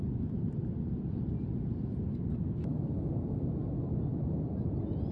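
Steady roar of airliner cabin noise inside a Boeing 787-9 Dreamliner in flight, with a light click about three seconds in.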